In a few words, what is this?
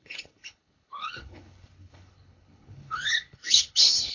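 monkey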